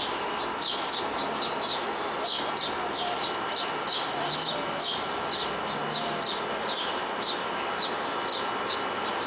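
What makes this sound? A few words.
birds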